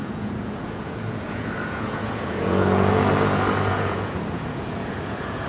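Road traffic: a motor vehicle drives past about two and a half seconds in, its engine swelling up and fading away. Another car comes up and passes close near the end.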